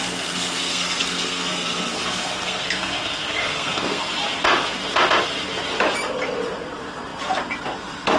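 Sharp clinks against ceramic mugs of egg dye, three close together about halfway through and one more near the end, over a steady hiss.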